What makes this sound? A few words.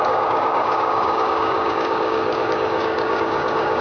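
model locomotive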